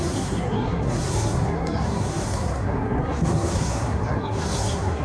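A horse breathing, with soft hissing exhalations about once a second.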